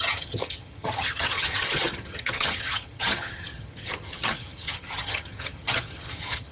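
Crumpled faux-leather paper crackling and rustling as it is smoothed flat by hand and handled, in an irregular string of short crackles and scrapes.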